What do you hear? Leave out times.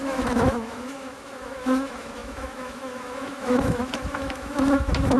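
Honeybees buzzing loudly around an opened hive: a steady, many-voiced hum of bees in flight. Frequent short bumps and knocks break through the hum.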